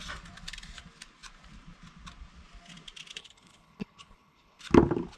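Small kitchen knives cutting and peeling apples by hand: a scatter of small crisp scrapes and clicks, with one louder knock about four and a half seconds in.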